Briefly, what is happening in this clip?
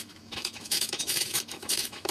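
Mirror glass being nibbled away with the notched head of a glass cutter: a series of sharp, irregular clicks and snaps as small pieces of an unclean break crack off the edge.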